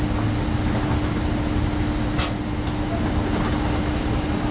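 Steady droning hum of an airliner cabin's air-conditioning and ventilation during boarding, with a constant low tone running through it. A short sharp click comes about two and a half seconds in.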